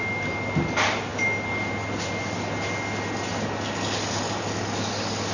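A live sea eel being handled on a plastic cutting board: a few short knocks and scrapes of the wet eel and gloved hand against the board over a steady low hum with a faint high steady tone.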